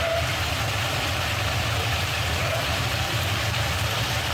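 Chilli chicken cooking in a kadhai on a stove burner: a steady low hum under a soft, even hiss, with no stirring.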